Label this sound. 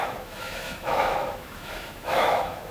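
breathing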